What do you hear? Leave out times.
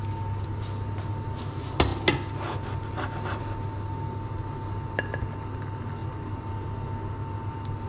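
Cooked rice being scooped out of a pot with a silicone serving spoon.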